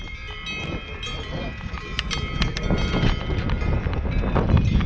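Mountain bike rolling down a bumpy grass trail: a steady low rumble of tyres and wind with frequent sharp rattles and clicks from the bike, under a faint high whine. It grows louder as the bike picks up speed.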